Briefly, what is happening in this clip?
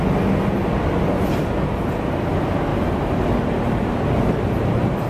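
Steady low rumble and hum of a ferry's machinery on its enclosed vehicle deck.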